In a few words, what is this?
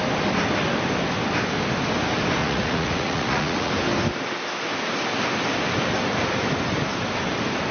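ocean surf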